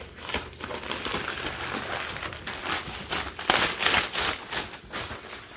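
Packaging around a piece of clothing crinkling and rustling as it is handled and opened, in irregular bursts.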